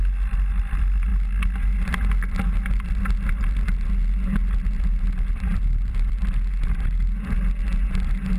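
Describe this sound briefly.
A mountain bike riding down a forest trail, heard through a handlebar-mounted camera: a steady rumble from the tyres on dirt and leaves, frequent rattles and clicks from the bike, and wind buffeting the microphone.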